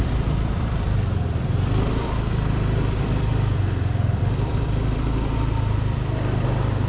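Motor scooter engine running steadily while riding, with wind and road noise. About seven seconds in, a hand bumps and covers the camera, giving a sudden loud thump and rumbling handling noise.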